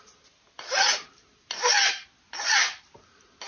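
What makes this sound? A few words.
file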